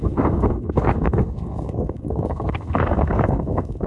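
Wind buffeting the microphone: a loud, gusting low rumble with irregular knocks and crackles running through it.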